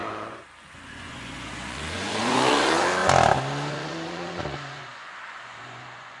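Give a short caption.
Mercedes-Benz CLA 250's turbocharged four-cylinder engine accelerating hard.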